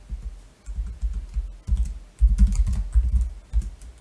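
Typing on a computer keyboard: quick keystrokes in uneven runs, loudest a little past halfway.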